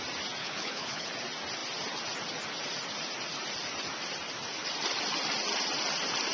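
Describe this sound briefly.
Small forest creek running over rocks and logs.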